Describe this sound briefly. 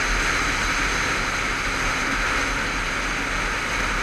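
Motorcycle cruising at a steady speed on an open road: a constant rush of wind over the microphone, with a low rumble underneath.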